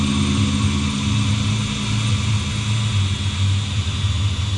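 Electric drill running steadily under load, boring a bolt hole through the steel truck frame.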